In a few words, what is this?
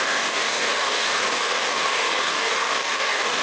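hair dryer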